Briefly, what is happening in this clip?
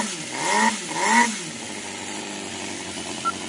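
Cison inline four-cylinder four-stroke OHV model engine in an RC crawler running, its pitch wandering as the throttle is worked.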